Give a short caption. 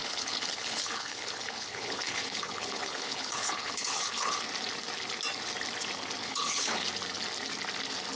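Cauliflower and potato curry sizzling in a metal kadhai as a spatula stirs it.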